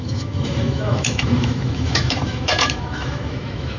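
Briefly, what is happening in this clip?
Metal clinks and taps of bolts, nuts and cast pump casing being handled while the pump head is fitted to an electric motor. About ten irregular sharp clicks.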